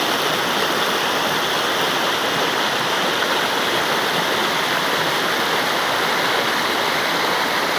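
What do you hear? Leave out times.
Steady rush of running river water.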